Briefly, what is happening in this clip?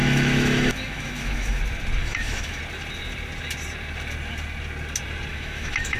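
The turbodiesel engine of a Skoda Fabia TDI rally car, heard from inside the stripped cabin.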